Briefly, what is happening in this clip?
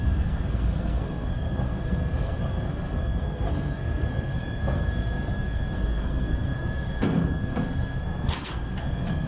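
Steady low rumble with a thin, constant high whine in an elevator machine room. Scattered sharp clicks and taps come through as hands work the wiring and parts of the elevator control cabinet.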